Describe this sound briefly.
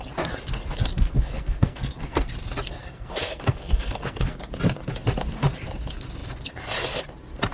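Close-miked eating sounds sped up to double speed: a man chewing mouthfuls of mutton curry and rice with wet smacking, and his fingers scraping rice across a metal tray.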